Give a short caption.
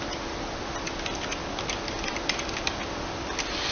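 Typing on a computer keyboard.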